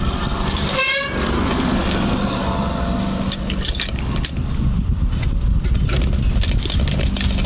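Bicycle ride noise heard from a handlebar-mounted phone: a continuous low rumble from wind on the microphone and tyres on the road, with frequent small clicks and rattles. About half a second in, a brief wavering high tone sounds.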